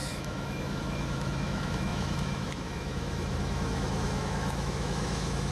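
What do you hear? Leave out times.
Diesel freight locomotives running close by.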